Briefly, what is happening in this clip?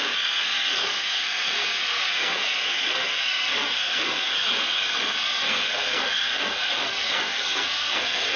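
LNER A4 Pacific steam locomotive 60019 Bittern's three-cylinder exhaust beating as it gets under way.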